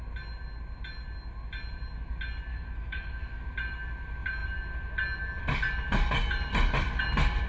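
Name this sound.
locomotive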